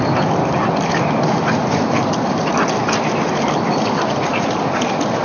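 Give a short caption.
Two coonhounds play-fighting on grass: a few brief faint whines and yips over a steady outdoor hiss.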